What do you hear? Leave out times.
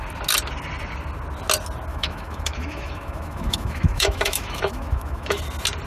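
Irregular sharp metallic clicks and clinks of hand tools on the engine while the intake manifold's nuts are tightened, with a low steady hum underneath.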